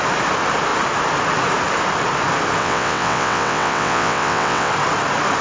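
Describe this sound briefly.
Heavy rain pouring down steadily, a dense, even rushing noise with no breaks.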